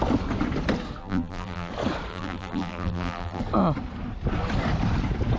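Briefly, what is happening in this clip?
Wind rumbling on the microphone over choppy lake water, with water splashing around a small rowing boat.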